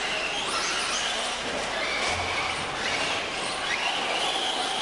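Several small, high-revving racing engines whining together, their pitch climbing sharply about a second in and again near the end as they are revved.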